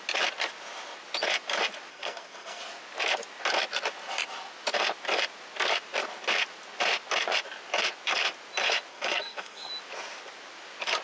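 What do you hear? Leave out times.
Casting off a circular knitting machine by hand with a darning needle.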